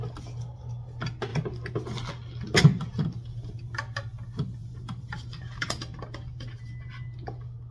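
Irregular small clicks, taps and knocks of hands handling wiring, a heavy battery cable and parts on a plastic workbench, the loudest about two and a half seconds in, over a steady low hum.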